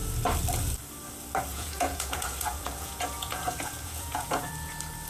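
Vegetables and fresh curry leaves frying in oil in a non-stick pan, sizzling, while a wooden spatula stirs and scrapes them with irregular clicks and scrapes against the pan.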